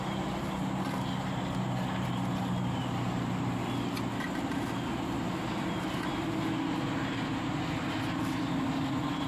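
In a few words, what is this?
outdoor ambience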